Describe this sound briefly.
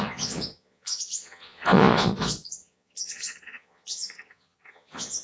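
Male green-tailed sunbird calling: a long, irregular run of short, high chirps.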